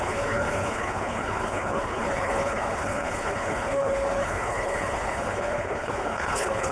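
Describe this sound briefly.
Volvo tracked excavator with a hydraulic demolition grab running steadily, a slightly wavering whine over a low engine drone.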